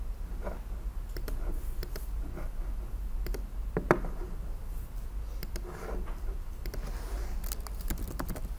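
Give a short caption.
Scattered computer mouse clicks.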